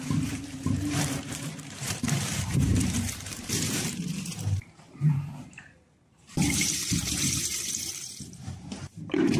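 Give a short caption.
Liquor poured from a plastic jerrycan into a glass jar of honeycomb, gurgling and splashing as it fills.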